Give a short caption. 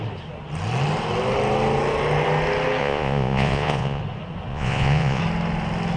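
Demolition derby car engines revving up and falling back several times.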